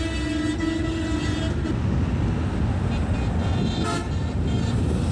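Passenger train running across a long bridge, with a steady rumble of wheels and rushing air. A horn sounds, held until about one and a half seconds in, and a second short toot comes about three and a half seconds in.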